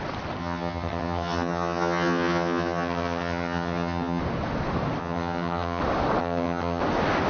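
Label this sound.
ocean waves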